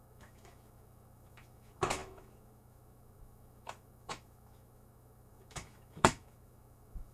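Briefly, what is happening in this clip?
A faint steady hum, with about ten scattered light knocks and clicks.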